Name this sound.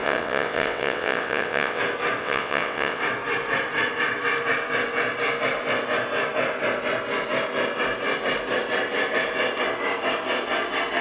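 model train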